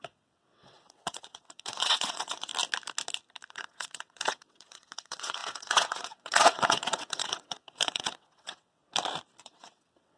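Foil wrapper of a hockey card pack being torn open and crinkled in the hands: irregular crackling that starts about a second in and runs in clusters until near the end.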